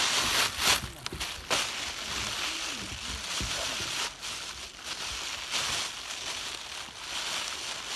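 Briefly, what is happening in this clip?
Thin plastic bag crinkling and rustling unevenly as a hand rummages inside it.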